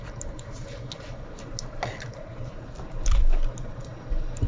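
A ladle scooping and pouring thick stew sauce over tomato slices in a stainless steel pot, with wet sloshing and small clicks of the ladle against the pot. A louder thump comes about two-thirds of the way through.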